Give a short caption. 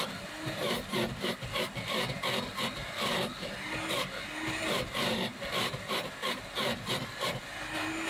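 High-speed countertop blender spinning up and crushing ice with mango and honey into a slushie.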